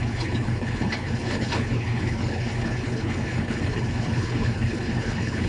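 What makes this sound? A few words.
welding machine engine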